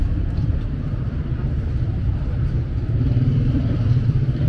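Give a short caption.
Busy city street ambience: a steady low rumble of traffic and motorbike engines.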